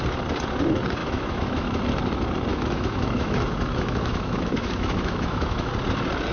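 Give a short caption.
Enduro dirt bike engine running close to an on-board camera mic, the sound thick with wind and trail noise as the bike works down a rocky trail.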